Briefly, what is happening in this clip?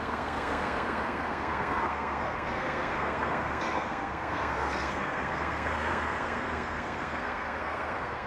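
Construction-site and road-traffic din.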